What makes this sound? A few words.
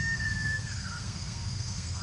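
monkey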